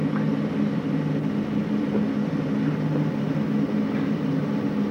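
A car's engine running, a steady low hum that holds one pitch.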